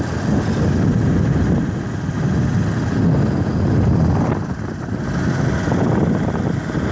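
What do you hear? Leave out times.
Motorcycle on the move, its engine running under wind rushing over the microphone.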